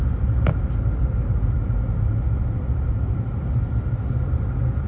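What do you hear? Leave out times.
A car driving, heard from inside the cabin: steady low road rumble.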